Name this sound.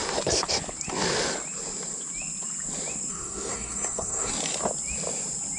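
insects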